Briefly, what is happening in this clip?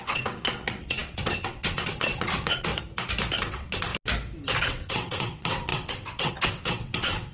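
A wooden mallet tapping a carving chisel into a wooden panel in quick, sharp knocks. After a cut, a large band saw runs steadily with a hissing whir, its level stepping up and down a few times as it cuts thin wooden panels.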